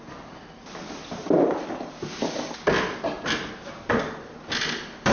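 Folding wooden attic ladder knocking as it is unfolded, then footsteps on its wooden rungs as someone climbs it: a run of separate knocks and thuds, the loudest about a second in.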